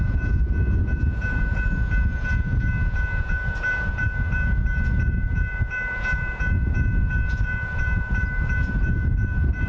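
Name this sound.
crossing bell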